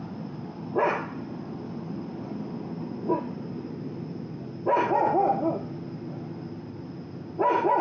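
Dog barking in bursts: a single bark about a second in, a faint one around three seconds, then a quick run of several barks near the middle and another short run near the end.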